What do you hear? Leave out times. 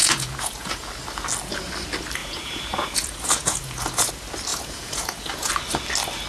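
Close-miked eating of chicken curry and rice by hand: faint chewing with frequent short, sharp wet clicks and mouth smacks.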